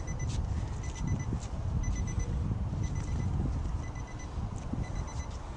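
A van's door-open warning chime: a quick run of high beeps repeating about once a second, over a low rumble and a few knocks.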